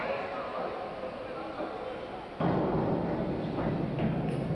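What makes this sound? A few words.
splash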